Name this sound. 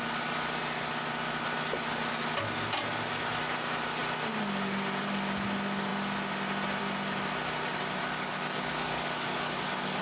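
construction machinery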